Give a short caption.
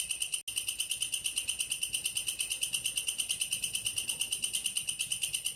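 A katydid (belalang kerek, a bush cricket of the family Tettigoniidae) stridulating.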